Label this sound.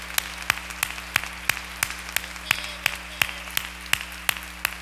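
clapping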